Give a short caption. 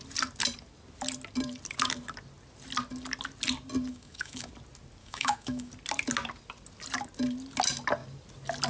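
Clear slime being pressed, poked and squeezed by hand.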